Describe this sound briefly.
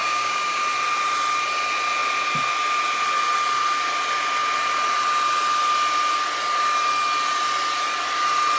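Handleless hair dryer running steadily: a continuous rush of air with a steady high whine.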